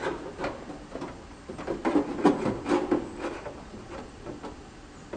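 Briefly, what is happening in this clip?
Electrical wires and a feed tube being pushed and pulled through the inside of a Cessna 172's aluminium wing: irregular scraping and rubbing in spurts, with scattered knocks.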